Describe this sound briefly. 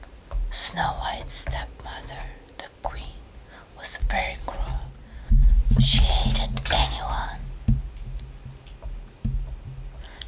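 A woman whispering close to the microphone in short phrases, with a few soft low thumps.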